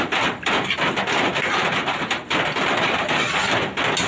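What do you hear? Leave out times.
Metal spoon stirring thick cream sauce in a steel pan, with irregular scrapes and clicks against the pan.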